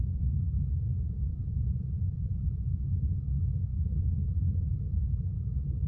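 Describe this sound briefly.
Car driving on an asphalt road, heard from inside the cabin: a steady low rumble of engine and tyres, with a few faint knocks.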